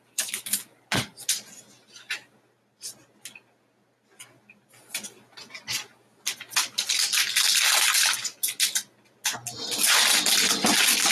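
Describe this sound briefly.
Trading cards handled with scattered light clicks and taps.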